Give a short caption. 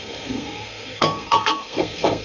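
Chana and peas roasting in tomato-spice masala in an open pressure cooker, a steady sizzle, while a steel ladle stirs.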